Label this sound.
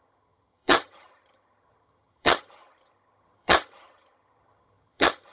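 revolver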